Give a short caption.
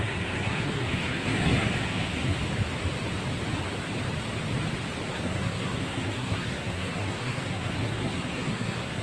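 Large waterfall plunging into a rocky pool: a steady, dense rush of falling water.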